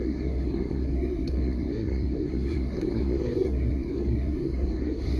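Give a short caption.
Fire hose spraying a steady jet of water, heard as an even low rumble.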